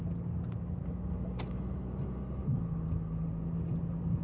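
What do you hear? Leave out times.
A 1985 Cadillac Cimarron driving, heard from inside the cabin.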